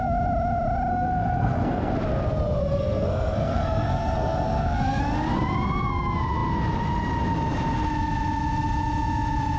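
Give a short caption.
FPV quadcopter motors whining over the rush of prop wash and wind.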